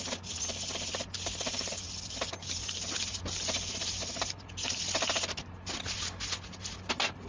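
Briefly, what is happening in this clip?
Hands handling and rubbing a sanded resin 3D-printed wheel pattern: scratchy rustling in uneven stretches.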